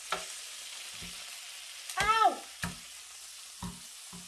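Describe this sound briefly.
Diced beef sizzling in hot oil in a frypan.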